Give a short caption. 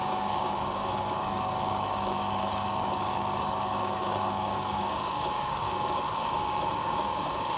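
Wood lathe motor running steadily, with sandpaper rubbing at times against the spinning wooden vase.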